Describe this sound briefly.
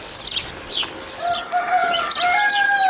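Chickens calling outdoors.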